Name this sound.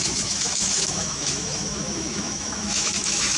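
rustling twigs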